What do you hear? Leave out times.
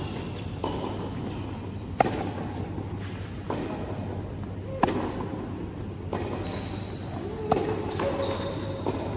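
A tennis rally on a hard indoor court.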